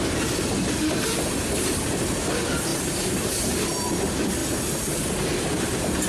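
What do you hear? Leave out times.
Covered hopper cars of a sand train rolling steadily past close by: a continuous rumble of steel wheels on rail with clickety-clack over the rail joints and a few brief, faint wheel squeals.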